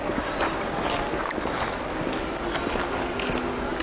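Footsteps on a dirt and leaf-litter forest path, irregular soft steps over steady outdoor background noise.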